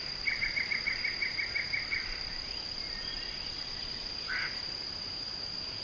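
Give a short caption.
Outdoor animal chorus: a steady high-pitched whine under scattered short calls.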